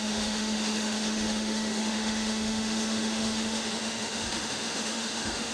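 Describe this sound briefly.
Small electric blender grinding garlic cloves with a little water, its motor running steadily.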